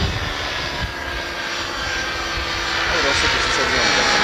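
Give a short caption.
Engine and propeller of a motorized hang glider droning overhead in flight.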